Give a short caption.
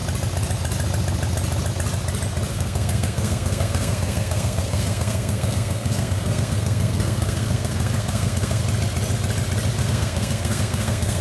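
Harley-Davidson Night Train's 1450 cc Twin Cam V-twin engine idling steadily.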